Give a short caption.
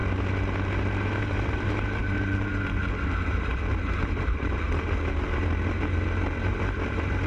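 Go-kart engine running hard under the onboard camera at racing speed.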